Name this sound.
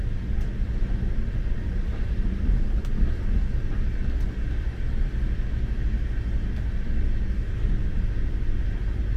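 rumble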